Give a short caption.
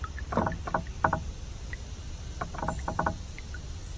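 Light clicks and knocks of a fishing rod and reel being handled in a plastic kayak, coming in four short clusters of quick taps over a low steady rumble.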